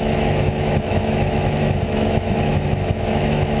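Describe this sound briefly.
Porsche 911 GT3 R's flat-six race engine heard from inside the cockpit, a loud, continuous engine note. The pitch holds fairly steady for most of the time.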